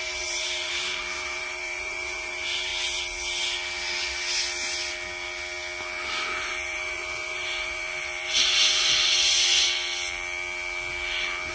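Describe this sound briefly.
Small airbrush compressor humming steadily as a gravity-feed airbrush sprays paint in short hissing bursts of air.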